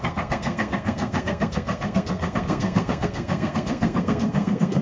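GWR 2251 'Collett Goods' class 0-6-0 steam locomotive working past under steam, its exhaust beating in a rapid, even rhythm that weakens near the end as the engine passes.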